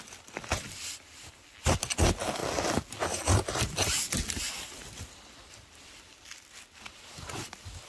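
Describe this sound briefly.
Footsteps and rustling in forest-floor litter: irregular crunching and crackling.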